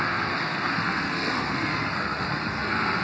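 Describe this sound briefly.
CSX freight train rolling past, a steady rushing noise with no breaks.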